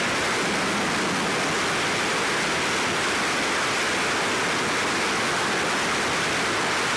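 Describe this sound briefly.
Loud, steady rush of freefall wind buffeting the camera's microphone, unbroken throughout.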